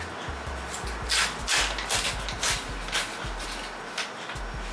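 Hand-handling noises: a string of short rustles and light clicks as small objects are handled, the sharpest about one and a half seconds in.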